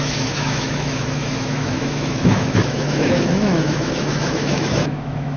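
Sushi-counter restaurant background: a steady hiss with a low hum and faint voices a little past the middle. The hiss cuts off near the end.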